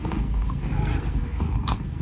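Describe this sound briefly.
Domestic cat purring faintly and steadily while being brushed.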